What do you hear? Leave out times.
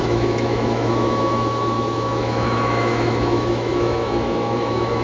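1986 Kirby Heritage II upright vacuum cleaner running steadily, a constant high whine over a low hum, with the gritty motor noise that collectors call 'crunch'.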